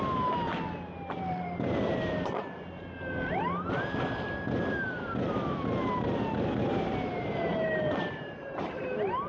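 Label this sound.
police siren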